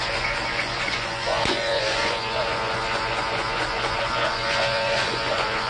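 Electric hair clipper buzzing faintly and steadily while it trims hair over a comb around the ear, a clipper-over-comb shingling cut. A sharp click comes about one and a half seconds in.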